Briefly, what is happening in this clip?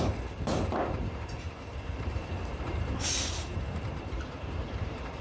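Bench drill press running with a steady low hum as it drills through iron pliers arms, with repeated sharp clanks and clinks of iron strips being knocked and handled on the metal table.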